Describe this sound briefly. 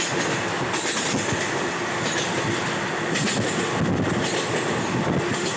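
Passenger train running at speed across a long rail bridge, heard from aboard through an open door or window: a steady rumble of wheels on rails with frequent, unevenly spaced clicks from the wheels over the rail joints.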